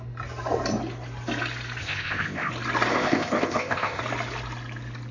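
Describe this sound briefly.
Toto Drake toilet flushing.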